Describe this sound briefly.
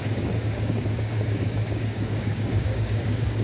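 A motor yacht's 1200 cc petrol engine running steadily under way, a constant low hum under the rush and splash of the wake along the hull.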